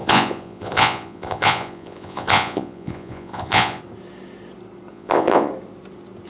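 A Buck 110 folding hunting knife chopping celery on a cutting board: five sharp knocks of the blade striking the board in the first four seconds, irregularly spaced, then a quick double knock a little past five seconds.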